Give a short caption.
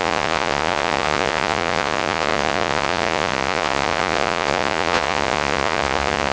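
River water rushing over rocks through a small cascade and foaming riffle: a steady, unbroken rush.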